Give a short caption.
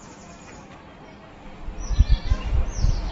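A few short, falling bird chirps in the background.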